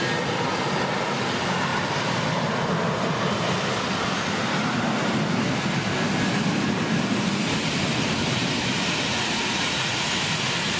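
Jet engines of taxiing airliners running at taxi power, a steady loud rush of jet noise. It swells a little about halfway through as a Delta twin-engine jetliner rolls close past.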